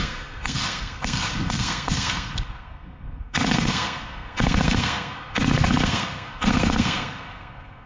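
Select-fire AR rifle in 5.56 firing through a SilencerCo Velos low-back-pressure suppressor: several separate shots about half a second apart, then four short full-auto bursts of roughly half a second each.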